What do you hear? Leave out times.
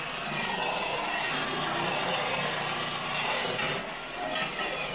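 Steam cleaner's nozzle blowing a steady hissing jet of steam, with a few sharp knocks and clatters from utensils against the counter.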